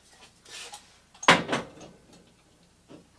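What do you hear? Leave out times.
Campingaz gas lantern on a screw-thread cartridge.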